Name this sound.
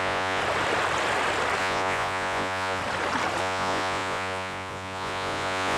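waves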